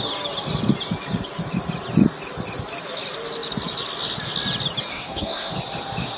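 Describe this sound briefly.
A colony of baya weavers chattering at their nests: many fast, overlapping chirps and trills.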